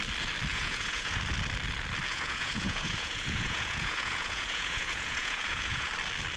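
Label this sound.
wind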